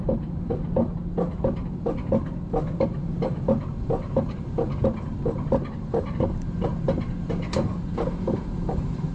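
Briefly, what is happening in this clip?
Alpine coaster sled being hauled up the lift section of its tubular steel rail track: a steady low hum with a rapid, even clacking.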